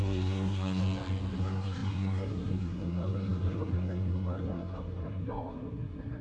Silverstone Circuit, Towcester, UK - british motorcycle grand prix 2019 ... moto three ... fp3 ... contd ...
british motorcycle grand prix 2019 ... moto three ... free practice 3 contd ... maggotts ... lavalier mics clipped to bag ... backgound noise ...